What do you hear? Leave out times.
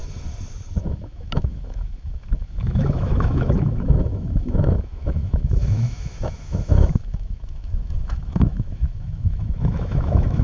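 Scuba diver breathing through a regulator underwater.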